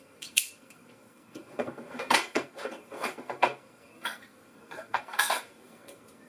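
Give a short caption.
Metal cutlery and kitchen utensils clinking and clattering as they are handled and set into a drawer organizer.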